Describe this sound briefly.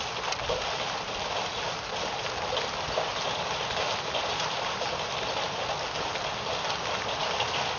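Heavy rain mixed with hail pelting down steadily: a dense hiss of rain with many small, sharp ticks of hailstones striking.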